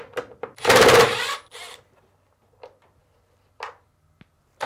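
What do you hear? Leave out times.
Power driver backing out the two screws of a dryer's motor mounting clamps.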